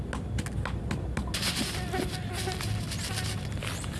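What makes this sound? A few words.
mortar and pestle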